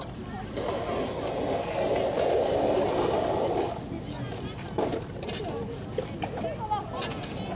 Hollihaka skatepark, Oulu, Finland - Kids skateboarding at the Hollihaka skatepark
Large amount of kids skating at a skatepark in Oulu on the first proper, warm summer weekend of 2020. Zoom H5 with default X/Y module.
Manner-Suomi, Suomi, 24 May 2020